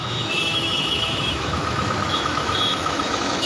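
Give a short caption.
Traffic jam din of idling and crawling buses, trucks and cars, with vehicle horns honking again and again.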